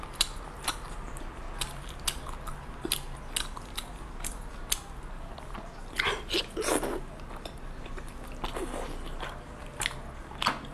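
Close-miked eating sounds: fingers tearing a large piece of cooked sea snail meat while she bites and chews it. Short wet clicks and smacks come all through, with a louder run of squelching about six to seven seconds in, over a low steady hum.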